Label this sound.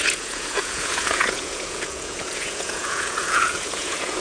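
wood fire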